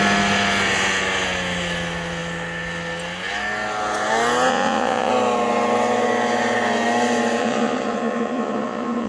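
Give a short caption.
Snowmobile engine running hard as it climbs through deep powder.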